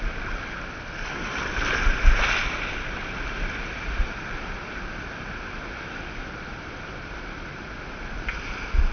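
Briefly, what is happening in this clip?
Sea surf washing and splashing around a wading angler, with low thumps of wind buffeting the camera microphone.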